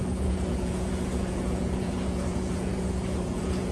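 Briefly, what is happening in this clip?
A steady low mechanical hum of room background noise, unchanging throughout, with no distinct handling sounds.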